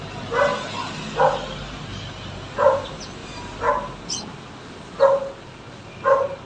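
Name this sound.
dog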